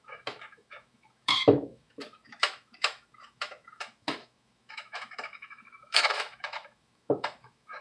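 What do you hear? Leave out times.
Screwdriver turning screws out of a laptop hard drive's metal mounting bracket: a run of irregular small clicks and ticks of the tool and screw against the metal.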